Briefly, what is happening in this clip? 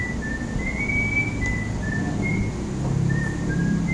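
A person whistling a slow tune.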